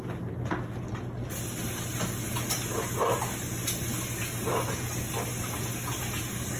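Kitchen tap running as hands are washed, with a few faint knocks and clinks.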